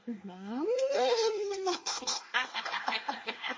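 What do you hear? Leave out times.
Baby giggling.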